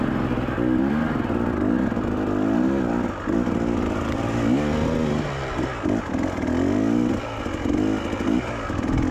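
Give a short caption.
Enduro dirt bike engine revving up and down over and over as the bike is ridden up a rough, narrow dirt trail.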